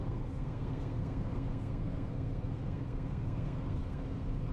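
Dump truck's diesel engine running steadily: a constant low drone.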